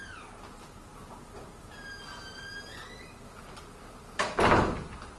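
Two high squeaks, the first sliding down in pitch and the second held steady for about a second, then a loud, short burst of noise about four seconds in.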